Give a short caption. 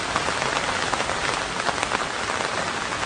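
Steady rain falling, an even hiss of many small drops.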